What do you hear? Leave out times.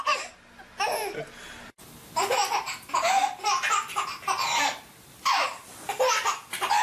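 Babies laughing hard. First comes a quick run of evenly spaced laughs.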